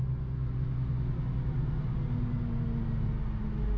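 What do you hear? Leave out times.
Cabin noise of a NefAZ 5299 city bus on the move: a deep, steady rumble of engine and road, with the engine's drone rising and falling in pitch as the bus speeds up and eases off.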